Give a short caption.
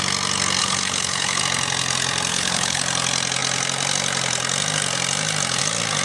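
Case farm tractor engine running under load while pulling a weight-transfer sled, a steady drone.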